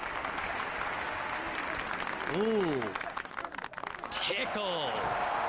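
A mezzo-soprano sings the short 'i' vowel in operatic swoops that rise and fall in pitch, once about 2 s in and again about 4 s in. Applause goes on underneath throughout.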